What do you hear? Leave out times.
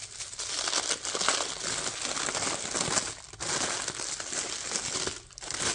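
Packaging crinkling and rustling as it is handled and unwrapped.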